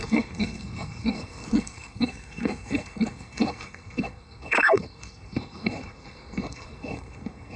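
Domestic pigs grunting softly and steadily while rooting and feeding, about two to three grunts a second. About five seconds in, one pig gives a single loud squeal that falls sharply in pitch.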